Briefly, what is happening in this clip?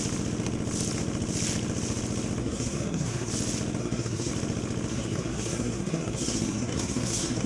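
Motorboat engine running steadily at a constant speed, with a steady hiss over it.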